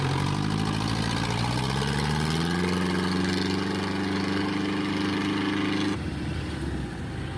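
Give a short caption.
Engine of a small tracked rice-paddy machine running as it crawls through wet stubble.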